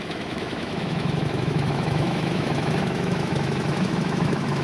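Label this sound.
outboard motor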